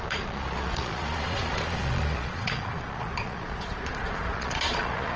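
Scattered light metal clicks of a hex key working the seatpost clamp bolt under a road-bike saddle, a few separate ticks with the loudest about four and a half seconds in, over a steady low hum.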